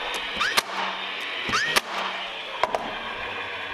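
DeWalt cordless brad nailer firing brads into glued cedar leg pieces: two shots about a second apart, each a short rising motor whir ending in a sharp snap, with a few lighter clicks of wood and tool being handled.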